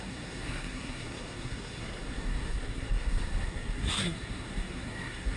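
Steady rush of a shallow river riffle with wind rumbling on the microphone, broken by two short swishes about four seconds apart.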